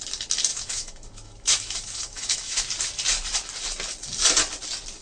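Trading cards being flipped through by hand: card stock sliding and rustling in a run of short scrapes, the loudest about one and a half seconds in and again near the end.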